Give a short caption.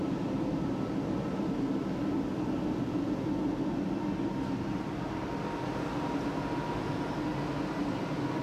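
MTR M-Train electric multiple unit moving slowly along an underground station platform.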